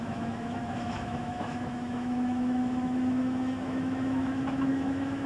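Slam-door electric multiple unit heard from inside the carriage, its traction motors whining with a pitch that rises slowly as the train gathers speed, over running rumble and a few faint clicks.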